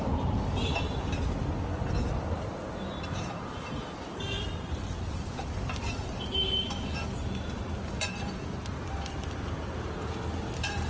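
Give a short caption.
Street ambience.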